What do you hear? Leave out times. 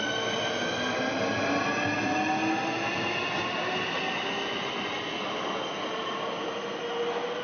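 Class 465 Networker electric multiple unit pulling away from the platform.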